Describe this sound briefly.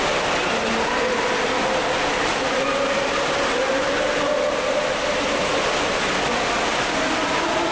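Indoor swimming pool hall noise: a steady rush of water with faint voices in the background.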